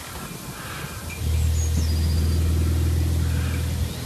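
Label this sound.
boat motor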